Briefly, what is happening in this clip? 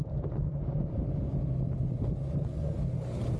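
KTM adventure motorcycle's engine running steadily at riding speed, with wind noise on the microphone and a few brief lulls.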